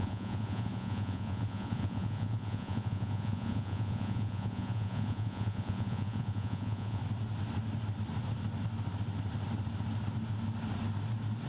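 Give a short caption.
Cockpit noise of a Grumman Ag Cat's Garrett TPE331-6 turboprop engine and propeller running steadily in flight, a loud constant drone with a strong low hum. The airframe gives off a resonance that is uncomfortable to the ear.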